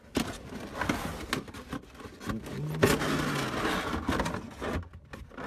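Cardboard box and clear plastic clamshell packaging scraping and rustling as the clamshell is slid out of the box by hand, with scattered clicks and taps. The rustle is densest about halfway through.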